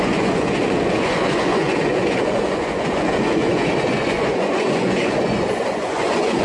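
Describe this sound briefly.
Stainless-steel passenger coaches rolling past close by.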